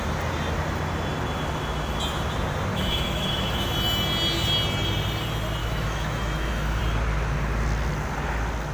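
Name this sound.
traffic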